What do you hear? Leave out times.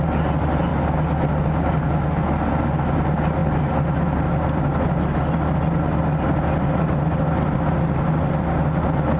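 Steady cabin drone of a Boeing 737-700 in cruise, inside the cabin: airflow roar and the hum of its CFM56-7B turbofan engines, unchanging throughout, with a faint steady tone running through it.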